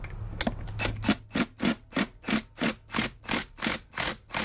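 Cordless impact driver hammering in a run of short bursts, about three a second, loosening the belt tensioner bolt slightly. A couple of knocks come before the bursts start.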